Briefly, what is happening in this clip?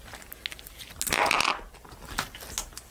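Homemade slime full of flat glass pebbles being squeezed and kneaded by hand.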